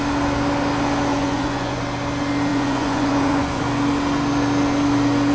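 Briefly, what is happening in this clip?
Vacuum cleaner running steadily.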